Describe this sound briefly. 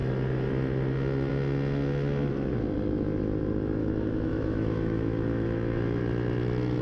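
Motor scooter engine and exhaust heard from the rider's seat, running at road speed.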